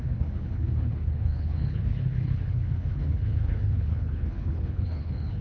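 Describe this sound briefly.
Mother cat purring steadily, a continuous low rumble, while she lies relaxed nursing newborn kittens.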